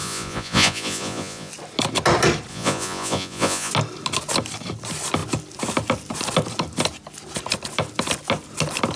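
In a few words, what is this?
ratchet wrench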